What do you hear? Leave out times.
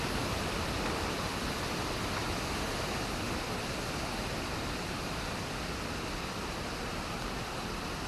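Steady rush of water pouring over the Watu Purbo check dam, growing slowly fainter.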